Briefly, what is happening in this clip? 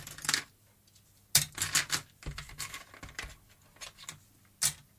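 Small plastic Lego bricks and toy figures clattering and clicking against each other and the plastic tub as a hand rummages through them, in several irregular spells of rattling with short pauses between.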